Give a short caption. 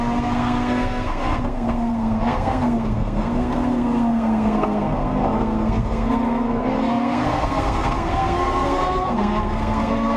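Honda S2000 CR race car's four-cylinder engine, heard from inside the cabin at racing speed. It revs up through the gears, climbing in pitch and falling back at each shift.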